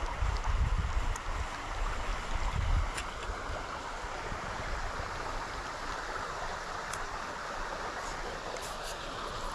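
Steady rushing of a flowing creek, with wind buffeting the microphone in low gusts for the first three seconds or so. A few faint ticks sound over it.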